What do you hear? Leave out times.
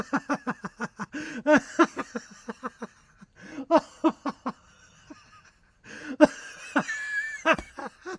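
A person laughing in two long bouts of quick, pulsing laughs.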